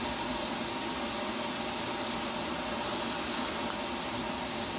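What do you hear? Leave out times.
TIG welding arc on stainless steel hissing steadily over a steady hum.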